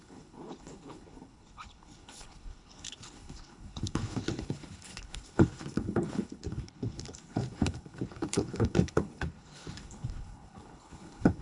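Close handling noise of fishing gear: irregular rustles, scuffs and small clicks as a rod and lure are handled, with sharper knocks about five and a half seconds in and near the end.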